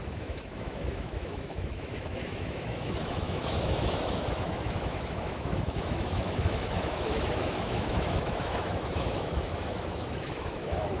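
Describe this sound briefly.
Wind rushing over the microphone, with small waves washing against the jetty rocks.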